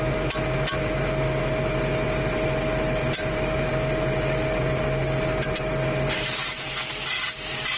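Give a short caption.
Arc welding on 12-inch steel pipe: the welding arc sizzling with a steady hum.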